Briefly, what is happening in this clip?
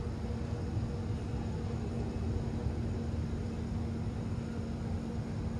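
MRT train running with a steady rumble and a low, even hum.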